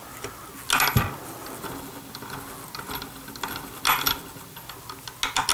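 Small clicks and taps from handling a fly-tying vise and thread bobbin: two sharp clicks, about half a second in and about three and a half seconds in, and a few light ticks near the end.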